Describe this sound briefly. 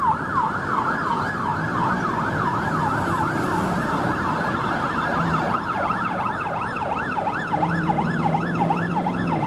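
Siren of an unmarked fire officer's car on a call.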